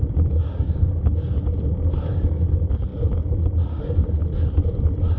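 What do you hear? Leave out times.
Steady low rumble of a bicycle climbing a wet road as heard from a bike-mounted camera: tyre and road noise with wind on the microphone.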